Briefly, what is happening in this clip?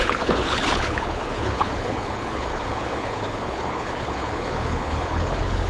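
Steady rush of a shallow river flowing over stones, with wind rumbling and gusting on the microphone.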